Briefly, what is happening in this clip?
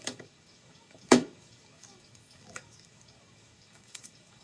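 Honeycomb being scraped off wooden frames and crushed into a wire-mesh strainer: scattered sticky, wet crackles and clicks of wax comb.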